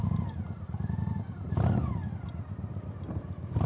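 Cruiser motorcycle engine running with a rapid low throb, revved in two brief surges, about two seconds in and again near the end.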